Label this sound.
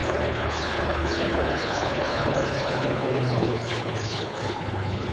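bird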